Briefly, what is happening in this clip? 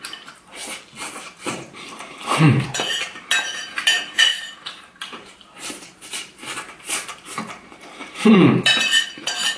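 Close-miked eating sounds: chewing and mouth smacks on chicken, with three low, falling hums.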